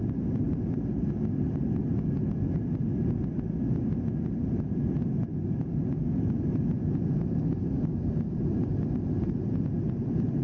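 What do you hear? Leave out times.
Airliner cabin noise in flight: a steady low rumble of the engines and the air rushing past the fuselage, with a faint steady high hum.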